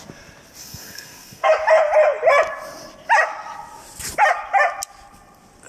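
Hunting dog barking at a marten treed overhead: a quick run of about four barks starting about one and a half seconds in, then a few more single barks spaced out.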